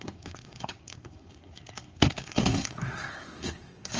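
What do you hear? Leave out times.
Plastic wrapper of a trading-card pack crinkling and tearing as it is pulled open by hand, in irregular crackles.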